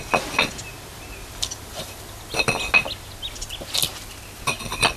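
Paving bricks being lifted out of a path and set down on one another, clinking and knocking in a series of sharp strikes, the loudest about half a second in and about three seconds in.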